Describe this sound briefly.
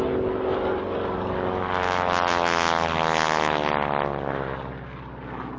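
North American Harvard's nine-cylinder Pratt & Whitney R-1340 radial engine and propeller droning through an aerobatic pass.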